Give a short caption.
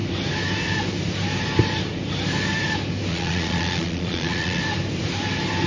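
UV flatbed printer printing.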